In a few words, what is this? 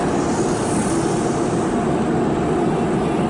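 jet engine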